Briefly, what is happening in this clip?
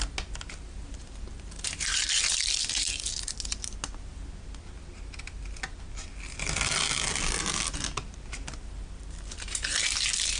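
Orange masking tape being peeled off the edges of watercolour paper in about six separate pulls.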